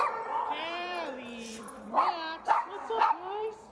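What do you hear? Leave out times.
A group of dogs barking and yipping, with high, rising-and-falling whining calls in between, over a steady drone of continuous whines or howls.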